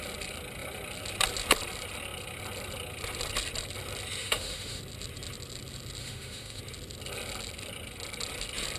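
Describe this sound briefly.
Bicycle riding noise: steady wind on the microphone and tyre rumble on a paved path, with occasional sharp knocks and rattles as the bike and its rear dog box go over bumps.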